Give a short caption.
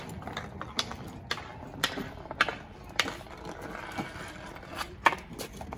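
Street hockey sticks clacking on the ball and the asphalt driveway during play: a dozen or so sharp, irregular clacks.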